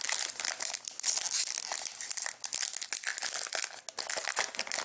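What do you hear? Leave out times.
Plastic shrink wrap being torn and crumpled off a sealed hockey card box, and the box being opened by hand.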